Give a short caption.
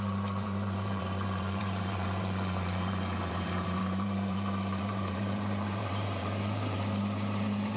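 A truck engine running steadily, a low hum that holds its pitch apart from small steps up and down.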